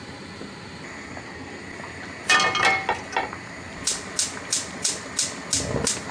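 Gas hob's piezo igniter clicking about three times a second, around seven clicks, as the burner knob is held pressed and turned. A few louder knocks come just before the clicking.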